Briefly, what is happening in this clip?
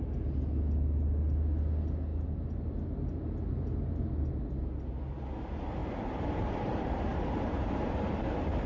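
Steady low engine drone.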